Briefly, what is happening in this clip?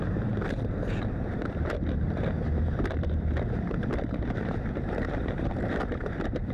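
Loud, steady rushing noise crowded with frequent small clicks and crackles, typical of wind and handling on a small action camera's microphone.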